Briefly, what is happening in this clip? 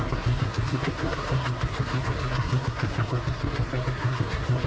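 Pedal boat under way: a steady churning and splashing of water from its pedal-driven paddle wheel, with a constant low rumble.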